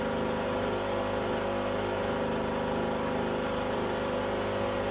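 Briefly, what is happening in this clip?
Small two-stroke portable generator running steadily under the load of a festoon of lit compact fluorescent lamps.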